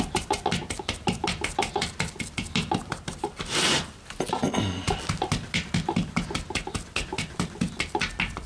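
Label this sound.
stone on clay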